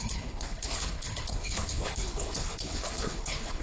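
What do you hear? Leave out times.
Clicking of a computer mouse and keyboard.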